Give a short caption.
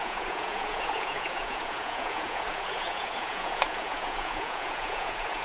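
Shallow creek water running and rippling over a sandy, stony bed: a steady rushing with no pauses.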